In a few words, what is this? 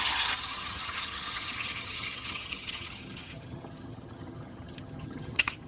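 frying food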